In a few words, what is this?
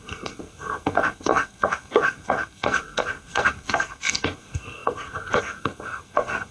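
scratch card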